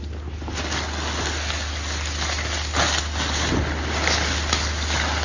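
Loose paper banknotes rustling and crinkling as hands stir through a large pile of naira notes. The rustle swells about half a second in and carries on with a few sharper crackles, over a steady low hum.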